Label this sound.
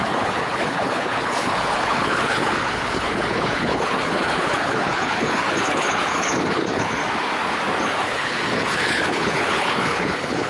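train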